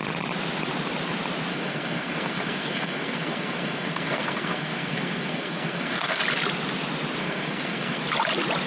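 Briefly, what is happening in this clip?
Hooked fish splashing at the surface of a pond while being played on a rod.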